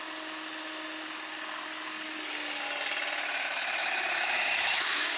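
Portable hydraulic lugging tool's motor and pump running as its head presses a lug into aluminum compressed-air pipe, the pitch sagging slightly and the sound growing louder as it presses. It shuts off about five seconds in, once the crimp is complete.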